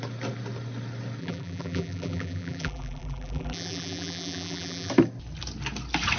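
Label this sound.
water tap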